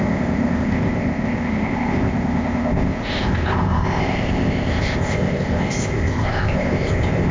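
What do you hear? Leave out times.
In-car sound of a Mazda MX-5 race car's four-cylinder engine running hard on track, with wind and road noise in the open cockpit and steady, loud throughout.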